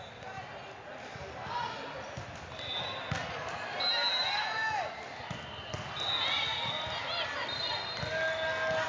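Volleyball rally in a large, echoing sports hall: a few sharp hits of the ball and short high squeaks of athletic shoes on the court floor. Voices of players and spectators chatter underneath.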